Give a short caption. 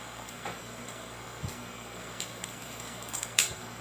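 Handling of small plastic packaging during an unboxing: scattered light clicks and taps.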